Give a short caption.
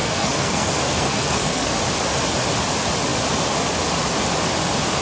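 Water rushing steadily over a stream's small waterfall cascades and rock ledges.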